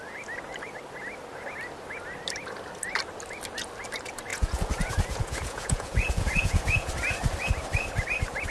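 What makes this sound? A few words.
avocet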